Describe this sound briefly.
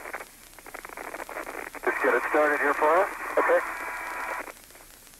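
Spacewalk radio chatter: voices squeezed into a thin, narrow-band radio sound with a hiss behind them, coming in several louder bursts.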